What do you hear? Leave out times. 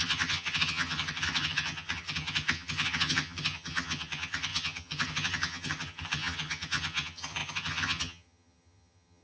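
Typing on an Ikki Aurora R2 custom mechanical keyboard with lubed JWICK Black linear switches, a polycarbonate plate and doubleshot ABS keycaps.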